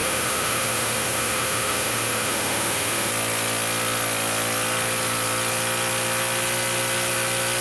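Mini bike's Predator 212 single-cylinder engine running hard in a stationary burnout, the rear tyre spinning on concrete. The engine note holds nearly steady, dipping slightly about three and a half seconds in and climbing back.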